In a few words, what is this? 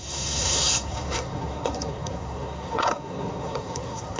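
power ratchet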